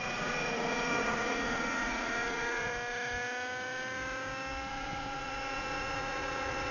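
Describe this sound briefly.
T-Rex 600 Nitro Pro radio-controlled helicopter in flight, its OS 50 Hyper two-stroke glow engine with a Hatori performance muffler running loud and steady.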